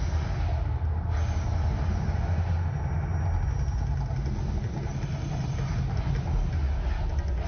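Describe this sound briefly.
Mirage volcano show eruption: a loud, deep continuous rumble with hissing bursts over it.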